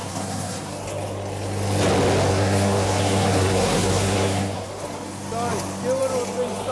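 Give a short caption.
Tornado electric fodder crusher (drabilka) grinding straw fed by hand into its hopper. A steady motor hum sits under a loud rushing grind that swells while straw is going in and eases briefly several times between armfuls.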